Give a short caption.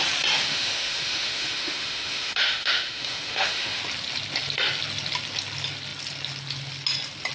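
Cha-om leaf shoots sizzling in hot oil in a metal wok, stirred with a spoon that clicks and scrapes against the pan several times. The sizzle slowly dies down.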